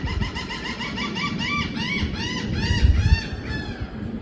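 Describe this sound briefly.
Birds calling.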